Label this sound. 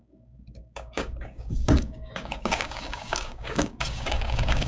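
shrink wrap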